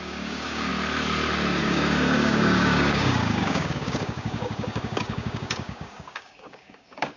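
Motor scooter engine coming closer and growing louder, then dropping in pitch as it slows, its beats turning into separate pulses before it is switched off. A few sharp clicks follow near the end.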